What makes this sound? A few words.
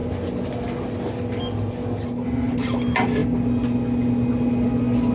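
printer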